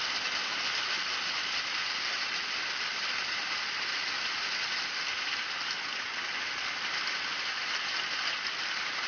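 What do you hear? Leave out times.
Heavy rain pouring down onto open water and reed beds, a dense, steady hiss.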